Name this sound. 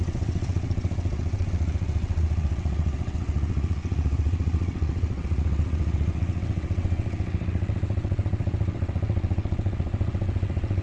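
motorcycle engine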